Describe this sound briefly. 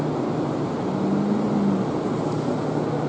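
Steady hum of trams standing at a tram stop with their onboard equipment running, over a background of traffic noise.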